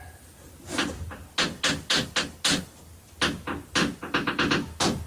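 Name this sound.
knocks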